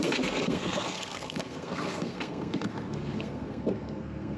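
Several clattering knocks in the first second and a half, then steady wind noise on the microphone, with one more knock near the four-second mark.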